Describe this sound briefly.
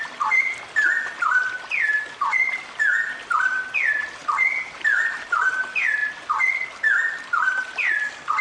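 Female straw-headed bulbul (cucak rowo) singing a long, unbroken run of rich whistled notes.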